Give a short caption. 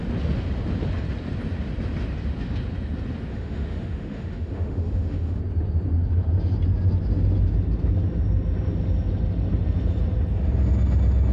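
Freight train of covered hopper cars rolling past, the wheels clicking over the rail joints, the rumble slowly fading as the train moves away.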